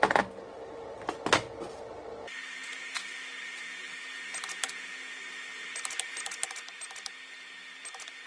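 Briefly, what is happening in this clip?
Small clicks and taps of cylindrical lithium-ion cells being handled and pressed together for a battery pack.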